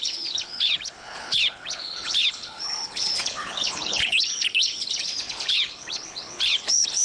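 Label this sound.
prinia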